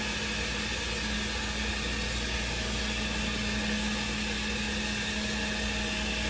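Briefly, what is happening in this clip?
Thermwood five-axis CNC router running as it machines a block, with a steady hum and hiss from its spindle and machine.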